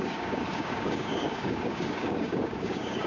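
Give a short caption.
1981 New Holland 851 round baler running on a tractor's PTO, its chains and rollers rattling.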